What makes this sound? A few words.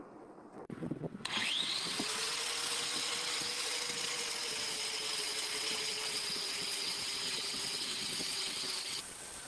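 angle grinder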